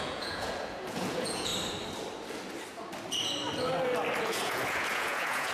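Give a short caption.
A racketball rally on a squash court: the ball being struck by the rackets and thudding off the walls and floor, with sharp shoe squeaks on the wooden floor as the players move.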